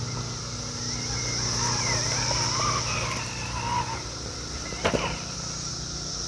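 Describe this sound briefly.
Steady high-pitched insect chorus.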